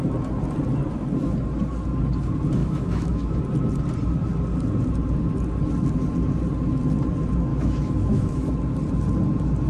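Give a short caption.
Steady rumble of a moving vehicle heard from inside, with scattered clicks and rattles and a faint steady whine.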